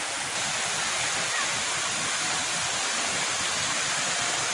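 River rapids rushing over rocks and boulders: a steady, even rush of water.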